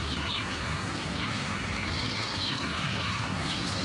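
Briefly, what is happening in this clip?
Small birds chirping outdoors: short high chirps and a few quick trills, scattered irregularly over a steady low background noise.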